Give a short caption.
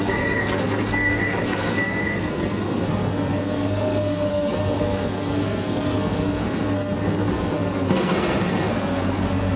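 Backhoe loader's diesel engine running steadily with a low hum.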